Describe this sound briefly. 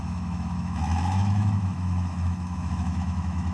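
Diesel engines of rice combine harvesters running steadily.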